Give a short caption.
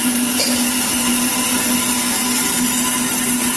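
Laguna 14|12 bandsaw running steadily with no load, an even motor hum and blade whir at constant pitch.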